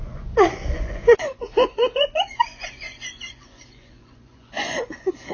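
A person laughing in a run of short giggles, then a brief pause, then laughing again near the end.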